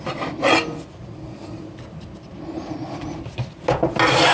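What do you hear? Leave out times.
Knife blade cutting through a rolled-out sheet of pie-crust dough and scraping across a wooden cutting board, in three spells of short rasping strokes with a few light knocks.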